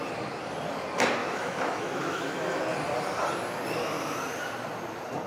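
Several radio-controlled racing cars on track, their electric motors whining and rising and falling in pitch as they speed up and slow down, with one sharp knock about a second in.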